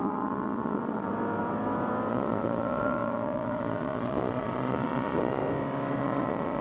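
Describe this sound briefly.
Sport motorcycle engine heard from the rider's seat, pulling hard as the bike accelerates.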